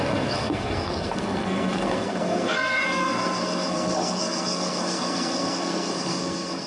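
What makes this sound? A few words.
church bell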